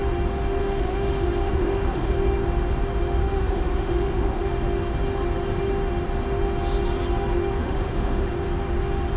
cologne, rheinseilbahn, klanginstallation 3klangreise
temporäre klanginstallation dreiklangreise
ort: koeln, rheinseilbahn
anlass: 50jähriges jubiläum der seilbahn
projekt im rahmen und auftrag der musiktriennale - koeln - fs - sound in public spaces
frühjahr 2007